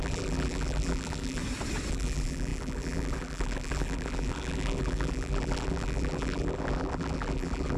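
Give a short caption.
Wind buffeting an action camera's microphone during a fast mountain-bike descent, over the steady rumble of tyres on a dirt and rock trail. Constant small clicks and rattles come from the YT Capra full-suspension bike jolting over bumps.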